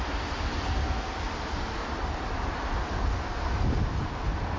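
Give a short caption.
Wind buffeting the microphone over a steady outdoor hiss, with faint steady hum tones from distant machinery.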